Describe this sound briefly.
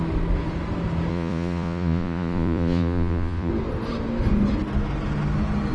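Supercar engine and exhaust running at steady revs.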